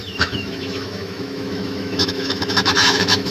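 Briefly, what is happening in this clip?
A cleaver knife cutting through a peeled white vegetable stalk on a wooden chopping block.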